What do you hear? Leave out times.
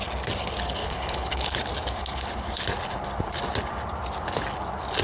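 Insulin plant (Costus igneus) leaves being torn off their stalks by hand: an irregular run of sharp snaps and tears amid rustling foliage.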